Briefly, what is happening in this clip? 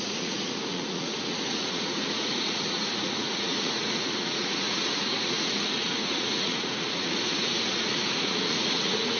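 Airbus A380's four Rolls-Royce Trent 900 turbofans at low taxi thrust.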